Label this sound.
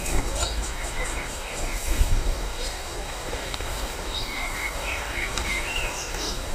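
footsteps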